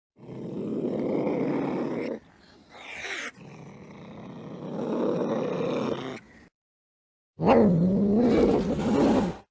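Cats yowling and growling in a series of long, drawn-out calls with short silences between them. One call rises in pitch partway through.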